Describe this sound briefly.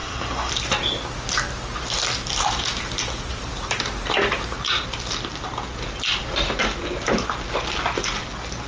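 Close-up biting and chewing of crunchy fried red snapper.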